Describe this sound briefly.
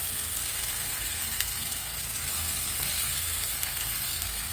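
Shrimp sizzling steadily in a frying pan.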